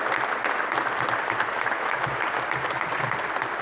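Audience applauding, with one nearby person's claps standing out, sharp and regular at about three a second.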